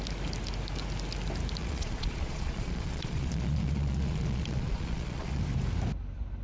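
Heavy rain falling on a flooded pavement: a steady hiss with scattered sharp drop splashes. Near the end the hiss drops away, leaving only a low rumble.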